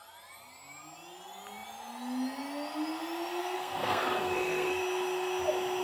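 CNC router spindle spinning up after the job is started: a rising whine that climbs for about four seconds, then levels off to a steady tone at running speed. A short burst of noise comes as it reaches speed.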